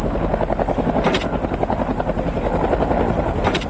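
Helicopter running at close range, its rotor giving a steady, fast beat over the turbine.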